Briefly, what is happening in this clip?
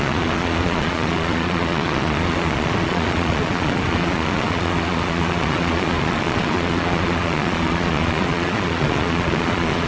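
River rapids: fast white water rushing over and around boulders in a steady, even rush.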